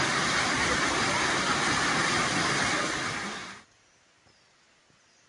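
Loud, steady rushing noise that cuts off abruptly a little under three and a half seconds in, leaving near silence.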